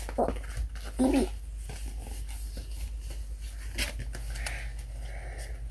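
A picture book being handled: faint taps and rustles as its cover and pages are turned. Two brief murmured vocal sounds come about half a second and a second in.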